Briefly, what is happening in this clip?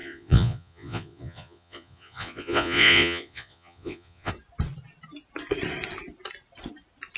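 Close-up chewing of crisp pizza crust: irregular crunches and wet mouth clicks.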